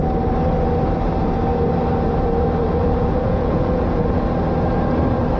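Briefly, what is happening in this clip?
Can-Am Renegade 1000 ATV's V-twin engine running at a steady, even speed while riding, a constant loud drone with no revving.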